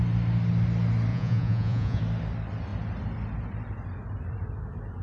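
Low steady engine hum under a rushing noise that fades gradually over several seconds, like a motor vehicle passing and moving away.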